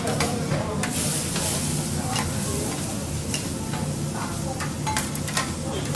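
Metal spatulas clinking and scraping on a hot steel teppanyaki griddle in a dozen or so irregular sharp clicks, over a steady sizzle of food frying on the plate.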